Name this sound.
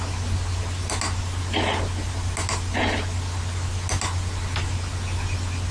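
computer mouse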